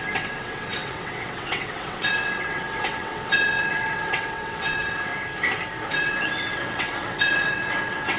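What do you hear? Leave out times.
The two warning bells of an Italian level crossing ringing repeatedly, sharp strikes in an uneven pattern as the two bells overlap, each strike ringing on. They signal that the crossing is closing, with the barriers lowering for an approaching train.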